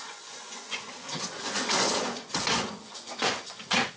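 Handling noise from a sheet-steel ceiling panel being pushed up and fitted overhead: rough scraping and rattling of the metal, with a few sharp knocks in the second half.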